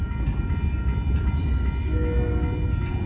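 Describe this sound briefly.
Freight cars of an Arizona Eastern Railway train rolling through a grade crossing, with a steady rumble and squealing wheels, while the crossing bell rings continuously.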